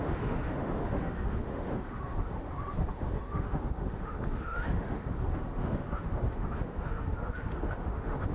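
Loud, steady wind rumble on a helmet-mounted GoPro in an open skeleton housing while cycling at race speed, with faint wavering higher tones over it.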